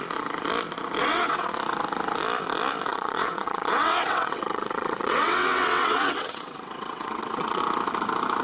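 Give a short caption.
Toyan FS-L200 two-cylinder four-stroke nitro model engine in an RC crawler running and revving, its pitch rising and falling again and again as the throttle is worked.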